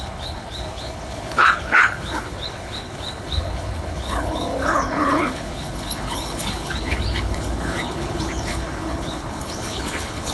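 A dog barks twice in quick succession, short and sharp, about one and a half seconds in, over a low outdoor rumble.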